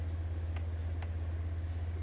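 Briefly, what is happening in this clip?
A steady, loud low rumble.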